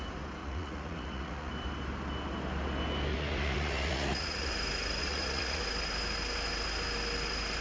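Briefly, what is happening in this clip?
Road traffic and vehicle engines running.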